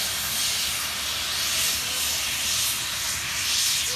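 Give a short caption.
NSWGR 59 class steam locomotive 5917 sending out a loud, steady hiss of steam, its safety valve blowing off as it gets under way.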